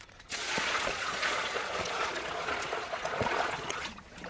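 Water poured from a plastic bucket into a large aluminium basin of raw chicken pieces: a steady splashing rush that starts about half a second in and stops about four seconds in.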